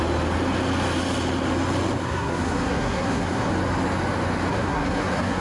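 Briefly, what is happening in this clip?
Caterpillar 6015B hydraulic mining excavator's C27 diesel engine running steadily under load as the machine digs and swings: a loud, even low drone with a steady hum.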